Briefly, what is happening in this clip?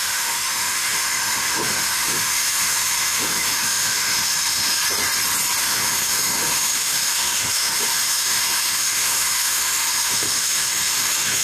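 Saddle-tank steam locomotive working a train, heard from just behind it: a steady, loud hiss of steam with faint, irregular knocks from the running gear and rails beneath it.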